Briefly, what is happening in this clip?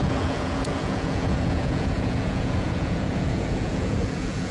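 A motor running steadily, a constant hum over a low rumble.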